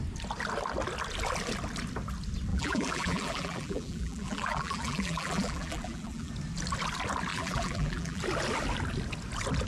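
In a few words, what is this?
kayak paddle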